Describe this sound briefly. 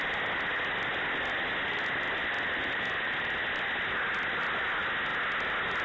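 O.S. 49-PI Wankel rotary engine of an RC model plane running steadily. It is picked up by a camera mounted on the plane right beside it, so it comes through as a loud, even, harsh noise.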